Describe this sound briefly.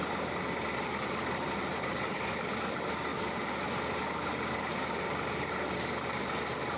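Small borewell drilling rig running steadily as its drill rod bores into the ground, a continuous machine noise with no pauses.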